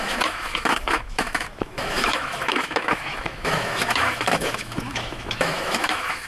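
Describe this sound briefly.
Skateboard on concrete: urethane wheels rolling with repeated sharp wooden clacks of the tail popping and the board landing and slapping down during flip-trick attempts.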